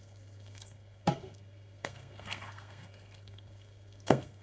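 Fork stirring thick, wet saltfish fritter batter in a plastic bowl: soft squelching, still stiff, with a sharp knock of the fork on the bowl about a second in and two more near the end.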